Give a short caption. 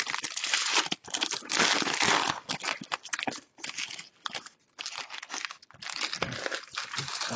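Foil trading-card pack wrappers crinkling and tearing as packs are ripped open by hand, in irregular crackly bursts.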